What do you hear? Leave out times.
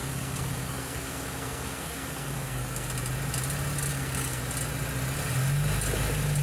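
Modified Jeep Wrangler TJ rock crawler's engine idling steadily.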